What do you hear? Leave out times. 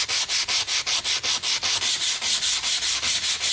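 Hand sanding of a rusty metal slicer part with sandpaper on a block, in quick back-and-forth strokes.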